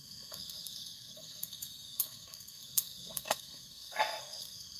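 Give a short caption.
Steady high-pitched chorus of night insects such as crickets, with a few sharp clicks and a short knock from a plastic water bottle being handled and drunk from.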